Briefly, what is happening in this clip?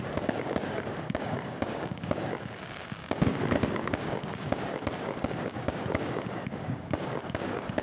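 Aerial fireworks display: many overlapping shell bursts with dense, continuous crackling and popping.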